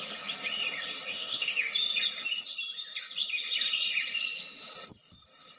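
Several birds chirping, with many quick falling notes overlapping one another, over a steady high-pitched buzz. The sound drops out briefly about four and a half seconds in.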